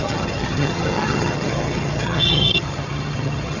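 Street traffic noise, a steady low hum, with a short high-pitched horn toot a little past halfway.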